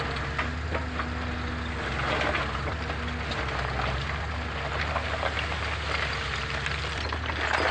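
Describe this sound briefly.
Kubota mini excavator's engine running steadily while its bucket scrapes and crashes through a pile of rocks and drops them into the mini truck's steel bed. Loud clattering and crunching of stone comes in three bursts.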